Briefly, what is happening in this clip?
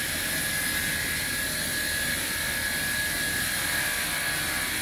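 A wood-cutting multi-blade saw machine and its conveyor motors running with a steady high whine.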